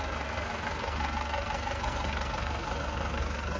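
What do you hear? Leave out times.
1993 Isuzu Elf dump truck's 3.7 L diesel engine idling steadily, a low continuous rumble.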